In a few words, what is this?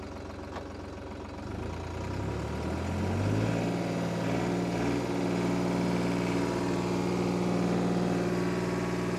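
tractor engine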